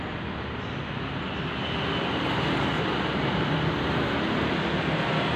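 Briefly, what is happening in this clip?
Suzuki Satria FU 150's single-cylinder four-stroke engine idling steadily, freshly rebuilt and running smoothly.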